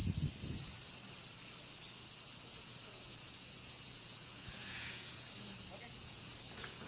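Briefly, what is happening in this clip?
A chorus of cicadas shrilling steadily and high throughout.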